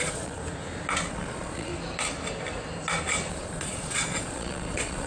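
Dough scraper knocking and scraping against a mixing bowl as risen dough is worked out of it: about six light, separate clicks roughly a second apart over a faint steady hum.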